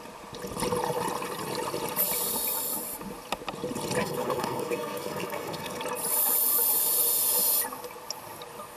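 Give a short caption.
Scuba diver breathing through a regulator underwater.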